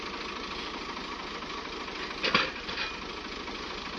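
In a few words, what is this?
tractor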